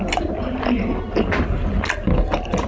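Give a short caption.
Close-miked mouth sounds of a man chewing pork fry and rice, with many sharp wet clicks and crunches. Rustles are heard now and then as his hand mixes and presses rice on the foil-covered table.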